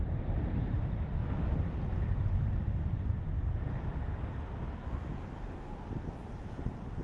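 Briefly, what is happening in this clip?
Boeing 767-300ER's twin jet engines at takeoff thrust during the takeoff roll: a loud, steady rumble with a high fan whine that slowly falls in pitch as the jet passes.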